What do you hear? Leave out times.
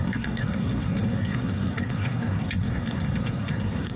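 Cat eating wet pâté from a glass saucer: faint, irregular wet clicks of lapping and chewing as its tongue works over the near-empty plate, over a low steady hum.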